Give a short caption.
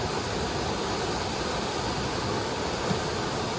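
Steady, loud rush of churning whitewater from the Eisbach's standing river wave.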